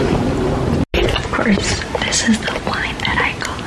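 Soft whispering voice, faint and broken up, after a sudden dropout about a second in.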